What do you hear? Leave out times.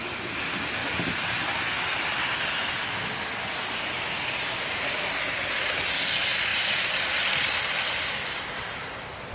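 OO-gauge model train, a Hornby Lord Nelson and King Arthur double-heading a rake of coaches, running on the layout track: a steady rolling hiss of wheels and motors that swells and fades several times as the train passes.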